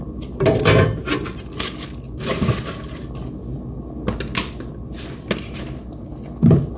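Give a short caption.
Macaroni and ground meat simmering in liquid in a skillet, with a slotted spatula stirring and now and then knocking and scraping against the pan in a few sharp clatters.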